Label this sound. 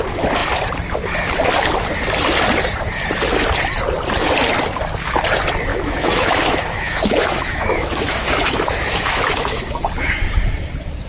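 water splashing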